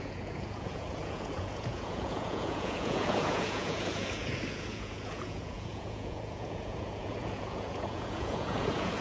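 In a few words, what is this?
water and wind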